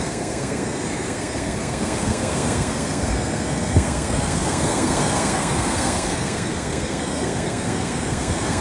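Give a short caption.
Baltic Sea surf breaking and washing up a sandy beach.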